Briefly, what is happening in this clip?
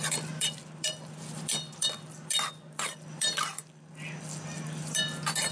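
Metal spatula stirring crumbled paneer in a steel pan, clinking and scraping against the pan in irregular sharp strikes that ring briefly. The paneer is being dried out for mawa. A steady low hum runs underneath.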